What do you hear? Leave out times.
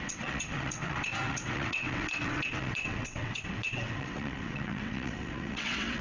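Steel hydraulic bottle jack being handled and set in place.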